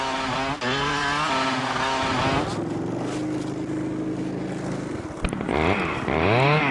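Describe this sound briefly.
Motorcycle engine revving.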